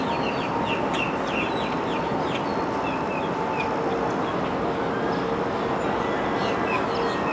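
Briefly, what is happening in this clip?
Outdoor morning ambience: birds chirping in quick runs of short, high notes over a steady background hum.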